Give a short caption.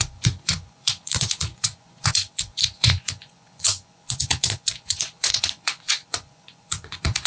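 Plastic Technic-style building pieces clicking and snapping as pins and beams are pressed together by hand, in quick irregular runs of clicks with soft knocks of handling.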